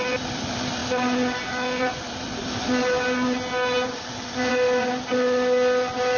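CNC router carving wood: a steady, high machine whine of one fixed pitch that breaks off and starts again every half second to a second as the cutter works the pattern.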